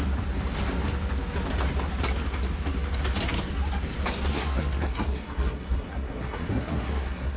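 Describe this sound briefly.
Log flume boat being hauled up the lift hill on its chain conveyor: a steady low drone with rapid clattering and clicking from the chain and rollers under the hull.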